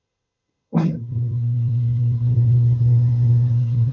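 A single sharp thump about a second in, followed by a steady low hum with a faint hiss.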